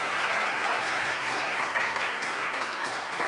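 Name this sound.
applause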